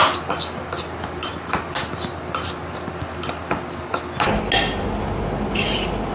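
A spoon clinking and scraping against a bowl while stirring a minced pork filling: a quick, irregular run of clicks that thins out about four and a half seconds in.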